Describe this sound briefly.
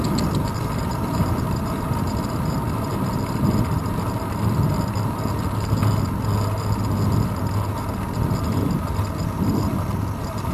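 Wind and road rumble picked up by a handlebar-mounted GoPro camera on a bicycle rolling along a paved path: a steady, uneven low rumble.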